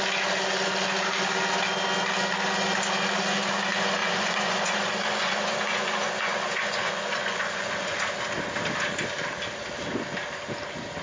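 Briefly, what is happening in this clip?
Large John Deere farm tractor's diesel engine running steadily under load while pulling a vertical tillage implement through wheat stubble, with the rushing and rattling of the implement working the soil.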